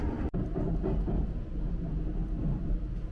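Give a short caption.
JR Central Type 313 electric train heard from the cab, running with a steady low rumble and wheel clicks over rail joints and points as it comes into a station.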